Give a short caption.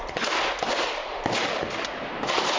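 Gunfire from several guns on a range firing line.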